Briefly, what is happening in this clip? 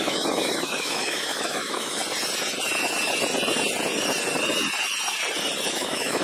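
Electric polisher and shop vacuum running steadily while the steel handle of an old 1/2-inch Plomb ratchet is buffed against a cloth buffing wheel.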